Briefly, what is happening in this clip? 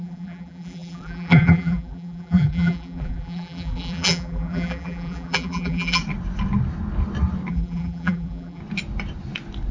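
Hand tools and small metal parts being handled on a workbench: scattered light clicks and clinks, with a few sharper metallic knocks.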